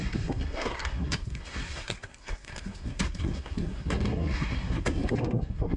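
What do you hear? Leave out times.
Steel picks of Petzl ice tools striking and biting into waterfall ice during a lead climb.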